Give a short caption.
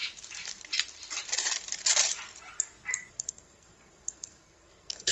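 Aluminium foil being crumpled and crinkled in the hands.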